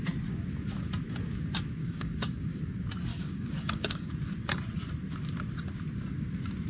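Scattered light clicks and taps of small camping stove gear being handled, over a steady low rumble in the background.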